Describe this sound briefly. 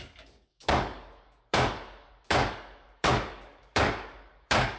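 Knocking, clattering and rustling as old electrical cables are pulled from the wall framing and the wooden cross member is worked loose.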